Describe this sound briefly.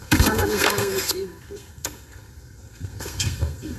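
Metal kitchen utensils clinking and knocking against a frying pan, bowls and a plate in irregular sharp clatters, as okra is turned in the pan.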